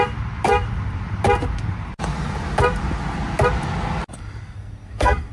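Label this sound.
car horn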